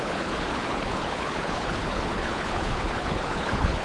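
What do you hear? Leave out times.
Steady rushing of creek water spilling over a small dam, an even noise with no break.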